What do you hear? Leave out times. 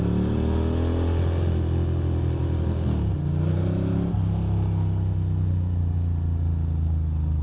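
Ducati Monster 620's air-cooled L-twin engine pulling the bike along a street.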